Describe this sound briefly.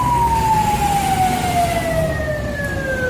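A siren wailing over street traffic.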